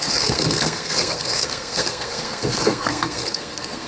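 Irregular knocks and scrapes of split firewood sticks being pushed into the firebox of a wood-fired maple-sap evaporator, stoking up the fire.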